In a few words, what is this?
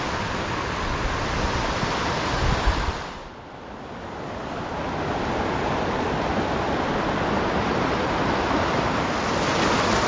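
stream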